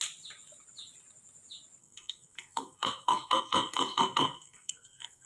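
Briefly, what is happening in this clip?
Handling sounds of making up milk formula: a foil pouch of milk powder crinkling and a small plastic scoop clicking against it. Three short rattly bursts of rapid crackles stand out.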